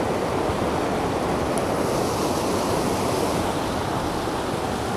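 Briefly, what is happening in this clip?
Steady rush of a mountain creek pouring over a rocky drop.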